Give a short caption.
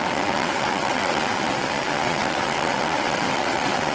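Water rushing over a rocky cascade and small waterfall.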